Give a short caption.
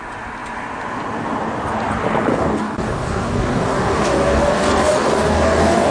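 BR Class 33 diesel-electric locomotive's Sulzer engine powering up as it starts its train, getting steadily louder.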